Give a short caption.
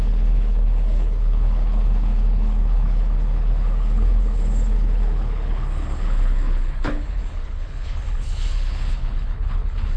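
Hino 500 truck's diesel engine running, heard from inside the cab.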